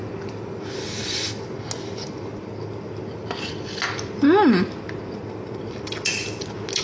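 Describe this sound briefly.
A metal utensil clinking and scraping against a steel cooking pot of braised pork and eggs: scattered sharp clinks.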